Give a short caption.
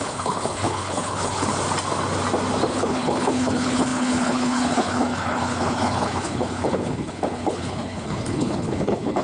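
Steam locomotive C11 123 running past at close range, hauling a brake van and 14-series passenger coaches.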